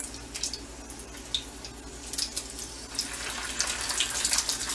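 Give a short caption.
Egg rolls shallow-frying in hot oil in a frying pan: a steady sizzle full of irregular crackling pops.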